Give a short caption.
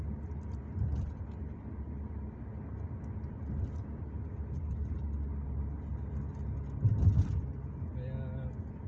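Steady low rumble of a car's engine and tyres heard from inside the cabin while driving.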